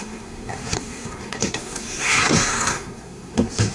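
Handling noises from a Dell Inspiron 15R laptop being moved and turned over on a wooden table: a few light clicks, a short rubbing sound about halfway through, then a quick cluster of sharper knocks near the end.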